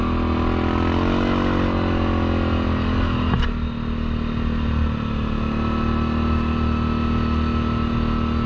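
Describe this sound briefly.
Four-wheeler ATV engine running steadily under way.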